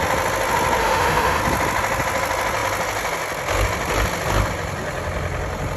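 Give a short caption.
Engines of a crawler bulldozer and a loaded log truck running.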